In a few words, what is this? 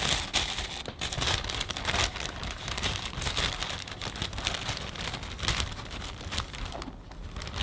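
plastic bag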